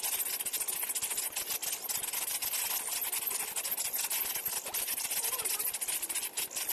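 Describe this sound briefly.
Recorded agitated chatter of a sooty-headed bulbul (kutilang) played loud through a phone speaker as a lure call: a dense, harsh, rapid chattering.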